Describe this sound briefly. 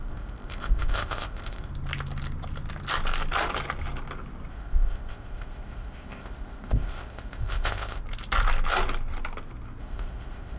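Foil trading-card packs being torn open and crinkled, and cards being handled, in scattered short rustles, with a couple of soft knocks as cards are set down on the table.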